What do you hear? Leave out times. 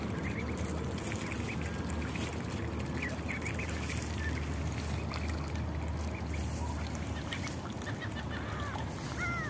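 Mallards calling softly: a few short, quiet calls in small clusters, over a steady low hum.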